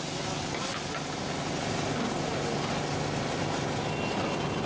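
Large flat-top dosa griddle hissing and sizzling steadily where water has been splashed onto the hot iron, with a couple of sharp utensil clicks about a second in.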